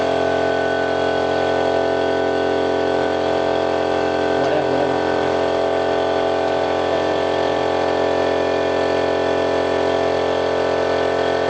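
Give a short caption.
A steady machine hum made of many even tones, from workshop machinery running.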